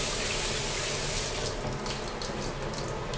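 Kitchen tap running into a stainless steel sink, with hands held under the stream. The flow starts just after the beginning and is strongest for about two seconds, then fades to a weaker hiss with a few small clicks.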